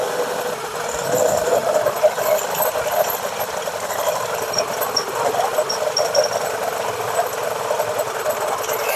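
Electric drill running under load, boring a hole through the steel frame of a welded stand: a steady motor drone that cuts off abruptly near the end.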